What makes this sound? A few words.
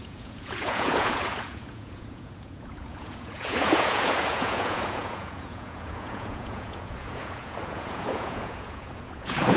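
ocean waves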